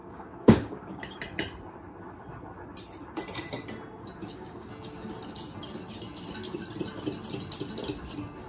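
Metal utensils clinking against ceramic bowls. There is a sharp clink about half a second in, and a clatter of metal measuring spoons set down in a small ceramic bowl around two and a half to three and a half seconds in. Then comes a light, even tapping as a utensil stirs the egg-and-milk mixture in the bowl.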